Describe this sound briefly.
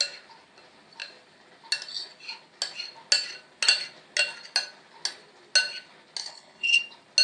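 Metal spoon scraping and knocking against a glass bowl while thick raita is scraped out of it.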